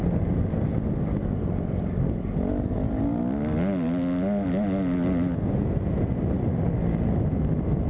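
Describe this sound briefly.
Honda CRF250 dirt bike engine being ridden hard, revving up and down over and over, its pitch rising and falling with throttle and gear changes.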